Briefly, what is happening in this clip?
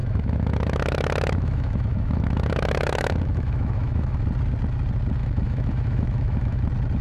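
2019 Harley-Davidson Breakout's Milwaukee-Eight V-twin, fitted with an S&S 475 cam and a Vance & Hines exhaust with quiet baffles, running on the road.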